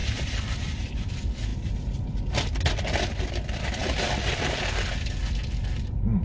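Paper burger wrapper being crumpled and scrunched up: a dense, crackling rustle that stops about a second before the end.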